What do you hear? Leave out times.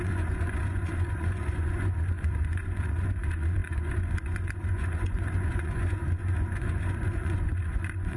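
Steady, loud low rumble of wind and road vibration picked up by a seat-post-mounted GoPro Hero 2 on a moving road bike.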